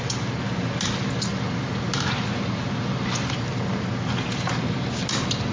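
Wire potato masher pushed down into a pan of whole grapes, squishing them to press out the juice, with scattered sharp clicks of the metal masher against the pan. The loudest click comes about four and a half seconds in.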